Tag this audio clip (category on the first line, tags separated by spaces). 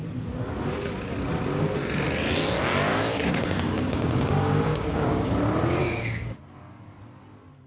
Soundscapes > Other
2025 Drag